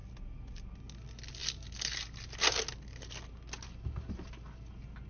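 A trading-card pack's foil wrapper being torn open and crinkled: a few short rustling bursts, the loudest between about one and two and a half seconds in.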